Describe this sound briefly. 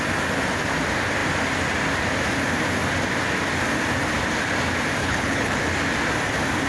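Paint spray booth ventilation running: a loud, steady rush of moving air.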